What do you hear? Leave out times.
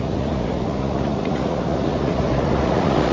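Ocean surf breaking and washing up a sandy beach, with wind buffeting the microphone.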